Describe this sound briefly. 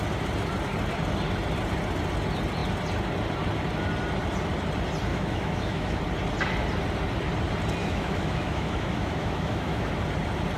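Diesel locomotive engine idling with a steady low rumble.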